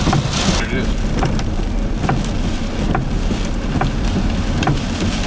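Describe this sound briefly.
Heavy thunderstorm rain and wind beating on a vehicle, heard from inside, with scattered sharp taps of drops hitting the glass and body.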